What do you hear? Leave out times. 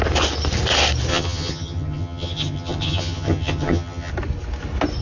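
Hands working parts in a car's engine bay: scattered small clicks, knocks and scrapes.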